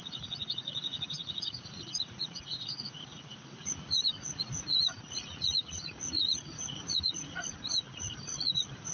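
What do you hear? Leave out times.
Steady, high-pitched insect drone with a fast pulsing trill, typical of crickets or cicadas.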